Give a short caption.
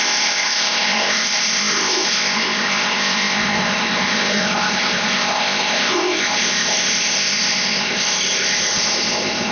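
MIG/MAG welding arc running steadily on a pipe-to-flange joint, a crackling sizzle that dips briefly now and then, over a steady mechanical hum.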